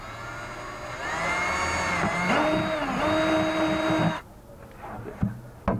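Ryobi cordless drill running for about four seconds, rising in pitch as it speeds up, dipping briefly about two seconds in, picking up again and then stopping abruptly. A few sharp knocks follow near the end.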